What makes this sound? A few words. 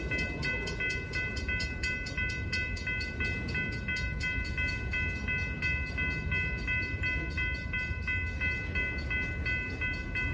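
freight train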